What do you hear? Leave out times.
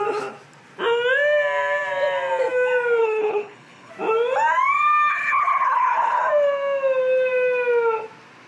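Siberian husky howling.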